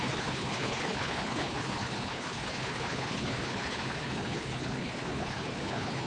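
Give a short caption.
Steady rushing outdoor noise, even and unbroken, with a few faint short high chirps.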